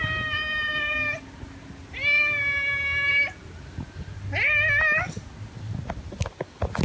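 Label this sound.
cat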